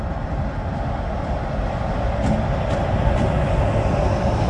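Electric freight locomotive approaching and passing close with its train, a steady rumble and running noise that grows louder, with a few sharp clicks about halfway through.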